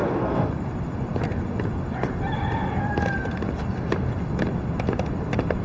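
A rooster crowing once, a single drawn-out call about two seconds in, over a steady low background. Light clicks follow, in step with footsteps on the paved terrace.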